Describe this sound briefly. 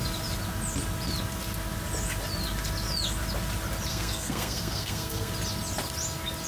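Farmyard birds: small birds chirping in short high calls throughout.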